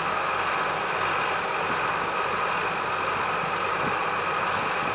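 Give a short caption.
Combine harvester running while harvesting corn: a steady mechanical drone with a high, held whine.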